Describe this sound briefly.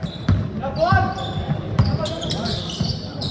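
Live basketball game in a sports hall: a basketball dribbled on the hall floor, with players and spectators calling out and talking, echoing in the large hall.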